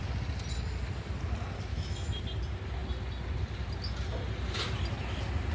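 Steady low rumble of a motor scooter's engine and street traffic, with a sharp click about four and a half seconds in.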